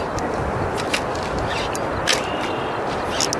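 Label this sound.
fishing reel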